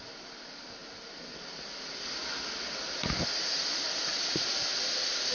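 Steady rushing of the underground Neglinka river's water flowing through its collector tunnel, growing louder about halfway through. A sharp click sounds a little after that and a lighter one near the end, and the sound breaks off just before the end.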